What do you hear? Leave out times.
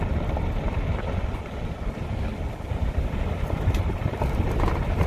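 Vehicle driving slowly on a dirt road, heard from inside the cab: a steady low rumble of engine and tyres, with wind buffeting the phone's microphone.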